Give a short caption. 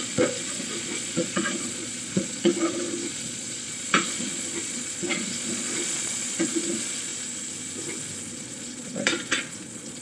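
Pointed gourds (potol) sizzling steadily in hot oil in a metal pan, while a metal spatula scrapes and clinks against the pan as the pieces are turned and lifted out.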